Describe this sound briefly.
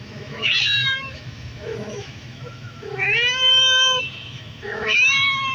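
A cat meowing repeatedly.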